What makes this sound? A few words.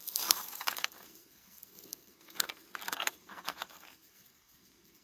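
handling noise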